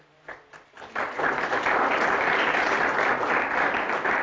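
Audience applauding: many hands clapping together, starting about a second in after a brief hush and keeping up steadily.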